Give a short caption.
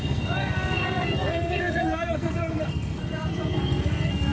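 Raised voices calling out over a loud, steady low rumble of wind and vehicle noise.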